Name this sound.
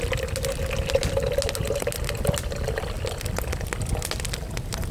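pouring water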